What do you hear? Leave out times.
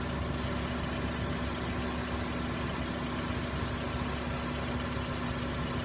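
Toyota RAV4's 2.0-litre 1AZ-FE four-cylinder engine idling steadily. It has a blown head gasket over a warped cylinder head, which is pushing combustion gas into the cooling system and making the coolant foam, though the engine itself runs smoothly.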